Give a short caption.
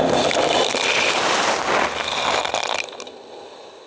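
Formula offroad buggy's engine heard from inside the car, revving hard in loud surges under heavy load on a steep climb, its pitch rising and falling.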